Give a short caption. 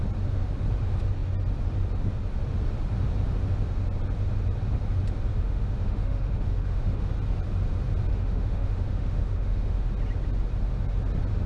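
Piper PA-28's piston engine and propeller droning steadily, heard inside the cockpit: a loud, deep, unchanging hum with a rushing haze of noise over it.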